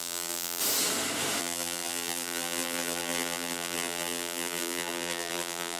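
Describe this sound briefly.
Keihan electric commuter train moving alongside the platform, with the steady rumble of its wheels on the rails. The whine of its motors rises slowly in pitch as it speeds up, pulling out of the station.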